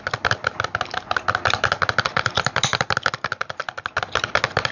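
Long fingernails tapping quickly on a cardboard toothpaste box, a dense run of sharp clicks several a second.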